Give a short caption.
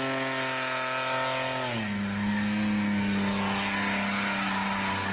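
Holden Commodore wagon's engine held at high revs during a burnout, rear tyres spinning and squealing on the bitumen with a hiss.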